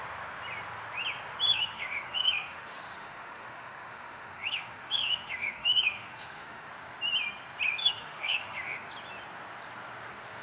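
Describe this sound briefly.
American robin singing: short whistled phrases that bend up and down, strung in groups of three to five.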